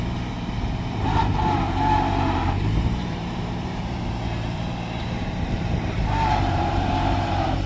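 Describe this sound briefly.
New Holland 3630 4x4 tractor's diesel engine running under load as it pulls up a sand dune, its tyres digging into the sand.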